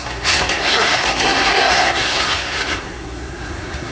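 A magnet rolled and rubbed around the bottom of an aluminum pan of dirty diesel fuel, scraping and ticking against the metal. It quiets about three seconds in.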